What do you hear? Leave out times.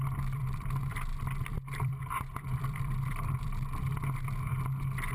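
Steady wind buffeting and tyre rumble on a mountain bike's handlebar-mounted camera riding fast down a gravel singletrack, with occasional knocks as the bike rattles over bumps.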